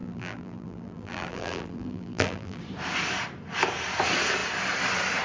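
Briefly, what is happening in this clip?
Wood being handled and worked by hand: boards rubbing and scraping against each other, with many sharp knocks and clacks.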